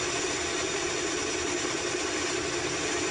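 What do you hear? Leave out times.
Metal lathe running steadily while taking a light facing cut on a rough cylinder casting held on a mandrel.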